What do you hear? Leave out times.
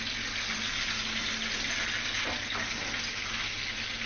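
Oil sizzling steadily in a frying pan on a gas stove, with a low steady hum underneath.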